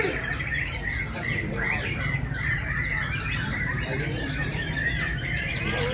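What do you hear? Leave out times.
Many white-rumped shamas (murai batu) singing at once in a contest: a dense, overlapping chorus of whistles, trills and harsh notes.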